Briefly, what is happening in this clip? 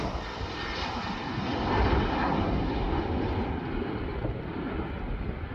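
Twin-engine Embraer E-Jet airliner's turbofans at takeoff thrust as it lifts off and climbs away.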